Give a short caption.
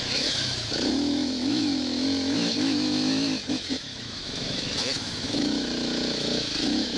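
Dirt bike engine under way on a rough trail, revving up and easing off again and again, over a steady rush of wind and riding noise with frequent short knocks.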